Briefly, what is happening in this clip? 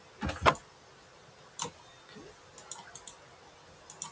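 Scattered short, sharp clicks of a computer mouse, about a dozen at uneven intervals.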